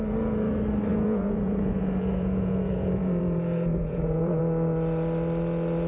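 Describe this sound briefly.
Kawasaki ZX25R's 250 cc inline-four engine heard onboard.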